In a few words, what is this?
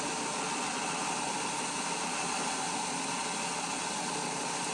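drill press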